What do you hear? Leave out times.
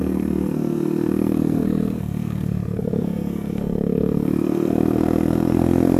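A Sinnis Blade trail motorcycle's engine running under way, heard from the rider's helmet. Its pitch rises under throttle and falls back several times as the rider shifts gear and eases off on the lane.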